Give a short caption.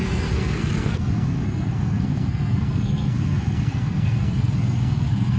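Road traffic, mostly motor scooters and small motorcycles, running and riding slowly past close by: a steady, continuous low engine noise.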